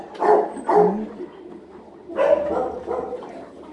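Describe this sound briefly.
A dog vocalizing in bursts with short pauses: short barks mixed with longer calls that bend up and down in pitch.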